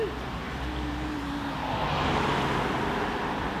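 Street traffic: a car driving past, its engine and tyre noise swelling about two seconds in and easing off again.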